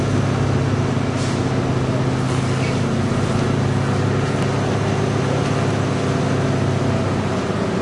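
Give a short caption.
Fire engine's engine running steadily at a constant speed, driving the pump that feeds the hoses, with voices in the background.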